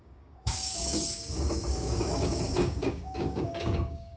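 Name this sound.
train door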